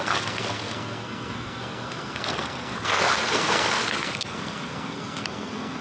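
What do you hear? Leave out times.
Swimmer splashing through pool water.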